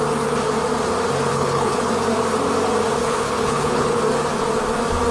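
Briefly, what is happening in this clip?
Steady, dense buzzing of a large mass of honeybees at the hive entrance, many taking wing at once as the colony swarms out of the hive.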